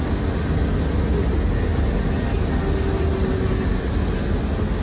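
Steady cabin noise of a KAMAZ-6282 electric bus driving: a low rumble with road and tyre noise from a wet road, with a brief faint tone about three seconds in.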